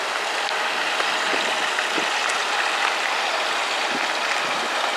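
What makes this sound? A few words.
outdoor ambience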